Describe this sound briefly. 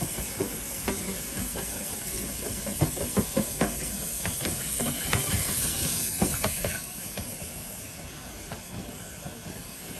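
After a brief silence, a kitchen tap runs water into a sink, with a string of light knocks and clicks over the running water.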